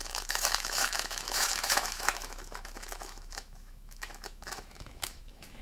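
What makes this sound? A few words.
foil wrapper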